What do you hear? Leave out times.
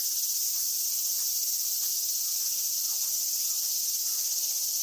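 Steady, high-pitched insect chorus.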